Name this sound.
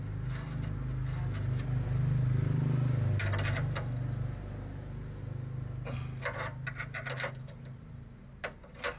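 wrench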